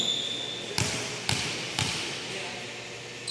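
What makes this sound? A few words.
basketball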